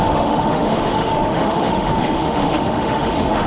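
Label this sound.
frying oil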